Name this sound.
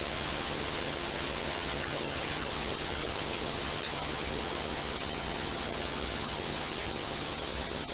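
wind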